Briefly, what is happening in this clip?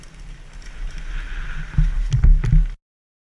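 Mountain bike riding over dry forest leaves, heard from a helmet-mounted camera: a steady rumble of tyres and wind noise.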